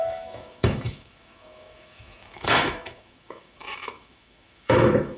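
Plastic lid of a small electric food processor being unlocked, lifted off and set down: three hard plastic clunks, about a second, nearly three and five seconds in, the last two the loudest. A faint tone dies away in the first half second as the motor stops.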